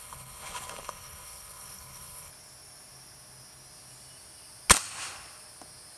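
A single shot from an MP5SD, an integrally suppressed 9mm submachine gun, firing a 115-grain round about four and a half seconds in: one sharp report with a short echo after it. It is the first round through the suppressor and is pretty loud, which the shooter thinks could be first-round pop.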